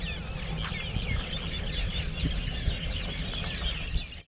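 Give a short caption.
Many small birds chirping and calling together in a busy evening chorus, over a steady low rumble.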